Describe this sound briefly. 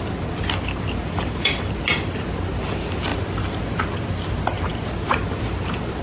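Close-miked chewing with the mouth closed: soft, wet mouth clicks and smacks, a dozen or so at irregular spacing over a quiet steady background.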